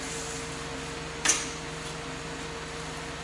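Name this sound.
machine hum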